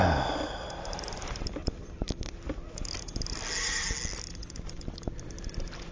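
Spinning reel clicking and ratcheting in fast runs while a big bass on the line is fought.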